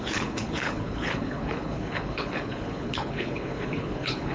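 A person chewing a mouthful of crispy fried anchovy-and-shallot sambal, with scattered small crunching clicks.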